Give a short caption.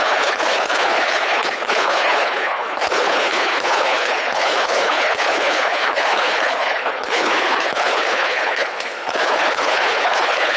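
Fireworks and firecrackers going off in a nonstop barrage.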